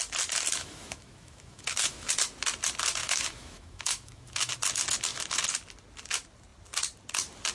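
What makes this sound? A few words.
puzzle cube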